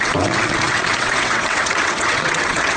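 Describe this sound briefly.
An audience applauding steadily.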